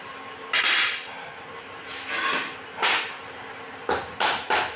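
Wooden rolling pin and plates knocking and clattering on a hard floor while dough is handled: about six sharp knocks, three of them in quick succession near the end, over a steady low hum.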